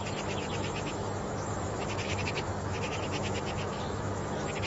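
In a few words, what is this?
animal calls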